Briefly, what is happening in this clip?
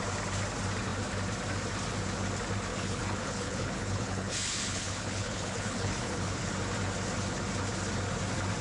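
A machine engine running steadily with a loud, constant hum.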